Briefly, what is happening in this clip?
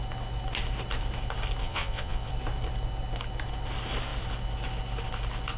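A sheet of paper being folded and creased by hand close to the microphone: irregular crinkles and clicks over a steady low hum.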